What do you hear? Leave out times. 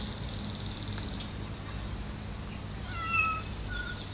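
A steady, high-pitched chorus of insects, with birds chirping now and then in short whistled notes and a few rapid trills.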